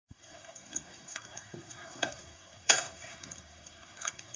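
A few faint clinks and knocks of a ladle against a metal cooking pot, the loudest about three seconds in.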